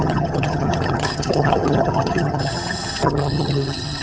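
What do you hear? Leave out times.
Scuba regulators underwater: long gurgling rushes of exhaled bubbles, broken by short pauses between breaths.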